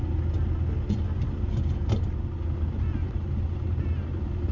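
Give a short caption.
Boat's outboard motor running steadily, a low even drone.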